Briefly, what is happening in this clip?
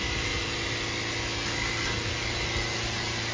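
Electric horse clippers running steadily, a continuous motor hum with a high buzz as the blades cut through a horse's coat.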